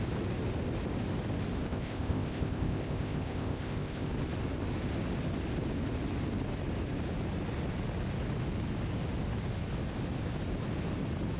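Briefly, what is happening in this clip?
Steady rumble of a car driving at highway speed: tyre and road noise mixed with wind on the microphone, unchanging throughout.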